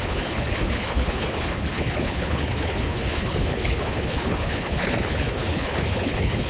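Creek water running steadily: a faint, even rush of flowing stream water, with a few soft ticks about five seconds in.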